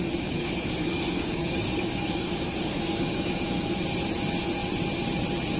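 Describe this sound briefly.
Jet aircraft engine running: a steady rushing noise with an even, high whine on top.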